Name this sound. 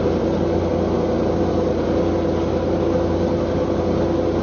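vehicle engine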